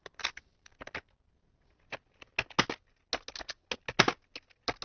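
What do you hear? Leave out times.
Computer keyboard typing in short bursts of keystrokes.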